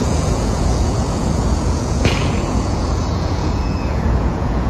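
Outdoor city street ambience: a steady rumble of traffic, with one brief sharp click a little under two and a half seconds in.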